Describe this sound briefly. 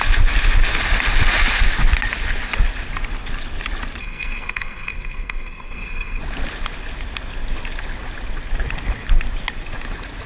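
Choppy water sloshing and splashing against a sea kayak's hull as it is paddled through small waves.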